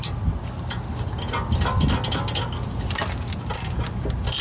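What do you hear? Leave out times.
Hand ratchet with a T30 Torx socket clicking as it backs out the bottom bolt holding the electric parking brake motor to a rear brake caliper.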